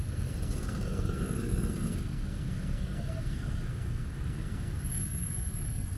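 Steady low rumble of city street traffic, with cars and motorbikes running by.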